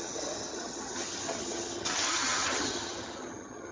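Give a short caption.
Urquiza line Toshiba electric train coming to a stop at the platform, its compressed air hissing in several bursts.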